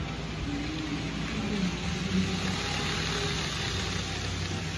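Model Shinkansen 0 series train running along the layout track: a steady hiss of its motor and wheels on the rails that swells between about two and four seconds in, as it passes close by.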